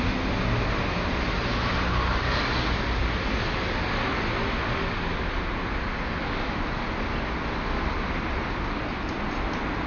Mingshui Rd., Taipei City - At the intersection
Traffic Sound, Sunny mild weather
Please turn up the volume
Binaural recordings, Zoom H4n+ Soundman OKM II